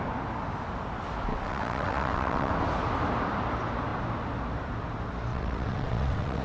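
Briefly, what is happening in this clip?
Outdoor urban ambience of road traffic, a steady rush that swells as vehicles pass.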